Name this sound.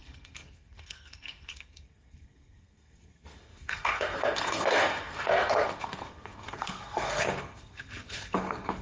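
metal brackets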